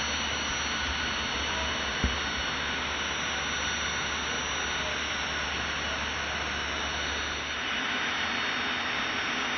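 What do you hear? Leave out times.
Jet aircraft engines running steadily: an even rush with several high whining tones held at one pitch.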